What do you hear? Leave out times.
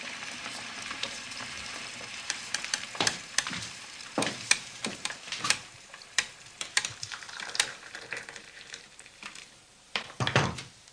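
Kitchen sounds of tea being made.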